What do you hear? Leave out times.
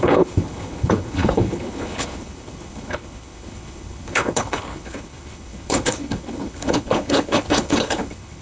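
Handling noises on a workbench: wooden strips and aluminium extrusion rails being set down and slid on a plywood tabletop. Scattered knocks, taps and rubbing.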